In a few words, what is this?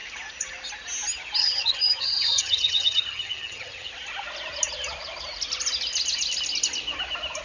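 turkey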